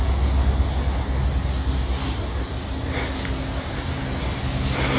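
Insects, likely crickets, trilling steadily in a fast, even pulse, with a low rumble underneath.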